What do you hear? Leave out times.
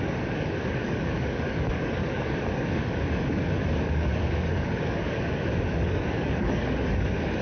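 Fast muddy floodwater rushing down a street as a steady, loud torrent.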